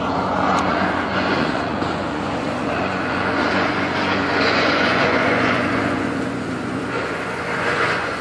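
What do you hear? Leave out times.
A motor engine running steadily over a constant outdoor rumble.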